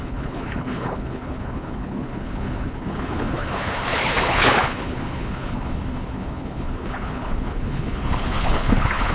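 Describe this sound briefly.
Wind buffeting the microphone.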